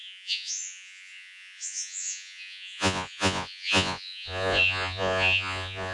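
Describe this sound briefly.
Small birds chirping.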